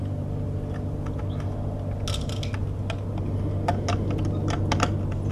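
Small metal clicks and taps of a screwdriver and needle-nose pliers on the line-wire terminal screws in a variable-speed pool pump motor's wiring box. A handful of sharper clicks come in the second half, over a steady low hum.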